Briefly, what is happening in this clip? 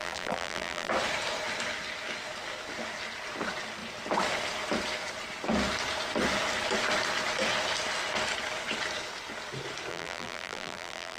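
Potato chunks frying in oil in a non-stick pot with a steady sizzle, stirred by a spatula that knocks and scrapes against the pan in several bouts.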